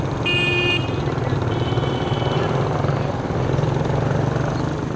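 Several small step-through motorbikes running at low speed as they ride past in a line, a steady engine hum. A short high beep sounds about half a second in, and a fainter one about two seconds in.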